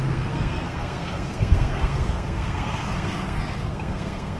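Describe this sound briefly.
Steady wind noise on the microphone while moving along a roadside path, with car traffic running on the road alongside.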